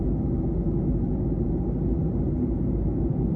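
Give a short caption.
Jet airliner cabin noise in flight: the steady, deep rush of engines and airflow heard from a window seat.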